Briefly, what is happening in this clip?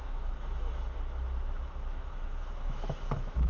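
Steady low rumble of road vehicles standing with engines running, as picked up by a dashcam's microphone.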